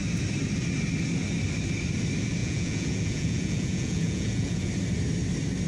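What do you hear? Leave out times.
Steady roar of a jet airliner in flight heard inside the passenger cabin: an even rush of engine and air noise, strongest in the low end.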